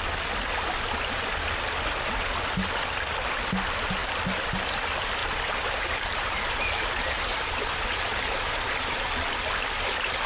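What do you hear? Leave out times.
Shallow stream running steadily over stones below a fish ladder.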